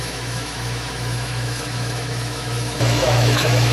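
Low, steady motor hum that wavers in level, growing louder about three seconds in.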